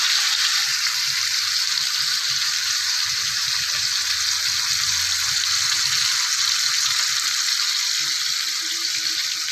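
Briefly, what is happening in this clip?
Masala-coated singhara catfish pieces shallow-frying in hot oil in a pan: a steady sizzle.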